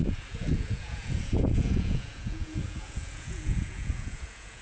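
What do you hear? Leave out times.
Wind buffeting the microphone of a handheld phone.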